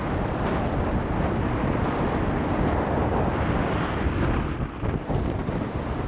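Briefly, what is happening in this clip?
Heavy wind rushing over the microphone of a Yamaha XT-225 motorcycle at highway speed, with its single-cylinder four-stroke engine running steadily beneath the wind.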